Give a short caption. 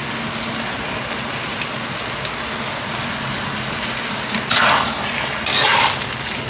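Boiled-down chili paste sizzling steadily in a wok as cooking oil is poured in, starting to fry.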